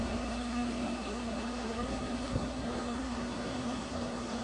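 Steady machine hum with a constant low tone and an even hiss, the running noise of room equipment such as a fan.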